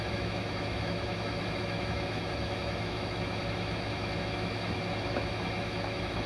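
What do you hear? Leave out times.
Steady mechanical hum of a running motor.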